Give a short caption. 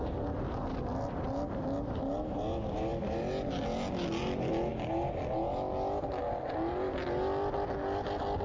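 Car engine running hard as the car slides through turns.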